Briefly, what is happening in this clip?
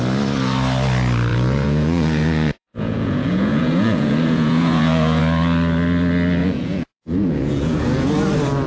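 Enduro dirt bike engines racing on a dirt track, their pitch climbing and falling again and again as riders accelerate, shift gear and back off.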